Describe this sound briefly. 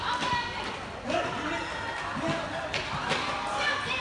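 Futsal game in play: the ball thudding off players' feet and the hard court, with players calling out to each other.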